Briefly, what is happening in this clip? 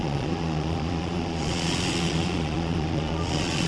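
Laminating line machinery for honeycomb doors running with a steady drone and hum.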